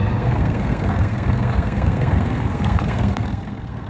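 Leyland double-decker bus's diesel engine running low and steady, heard from inside the bus. Two sharp clicks come about three seconds in, and the engine sound drops a little near the end.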